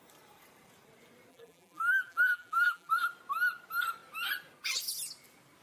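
Baby macaque giving a rapid series of about eight short, high, arched distress calls, roughly three a second, that rise and fall in pitch. The calls are the sign of a frightened infant. A short harsh hissing burst follows about four and a half seconds in.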